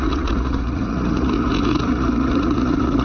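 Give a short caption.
Kart engine running hard under way, heard from on board the kart, its pitch shifting slightly as the kart slows for corners and speeds up again on a wet track.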